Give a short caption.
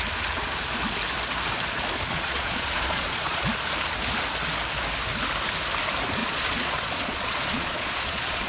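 Water spilling over the stone ledges of a small garden cascade and splashing into the pool below: a steady, even rush of falling water.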